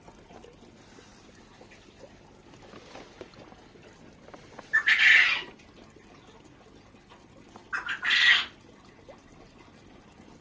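A bird calling twice, about three seconds apart, each call loud and under a second long.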